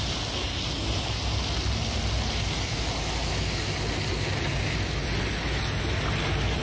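Steady low rumble of a vehicle engine running, under an even hiss of wind.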